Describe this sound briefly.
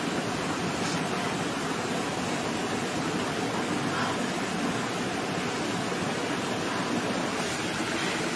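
Steady rush of a stream flowing over rocks.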